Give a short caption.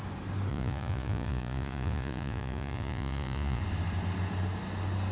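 Shantui crawler bulldozer's diesel engine running under load as the dozer pushes soil. It is a loud, steady low throb that eases briefly a few times.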